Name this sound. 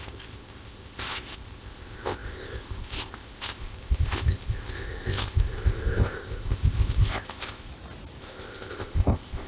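footsteps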